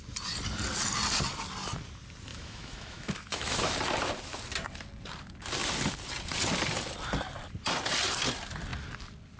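Gear being handled while packing up inside an ice-fishing tent: several bursts of rustling and scraping from boots, tent fabric and a plastic crate, with a few sharp knocks.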